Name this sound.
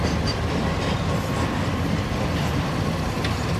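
engine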